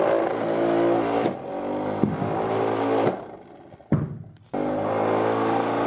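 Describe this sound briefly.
Hooded flywheel shooter's 6000 RPM bare motor driving a 96 mm wheel at about 1,100 RPM.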